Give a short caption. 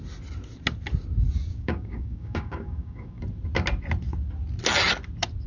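Ryobi P235 brushed impact driver running a lug nut back onto the wheel stud.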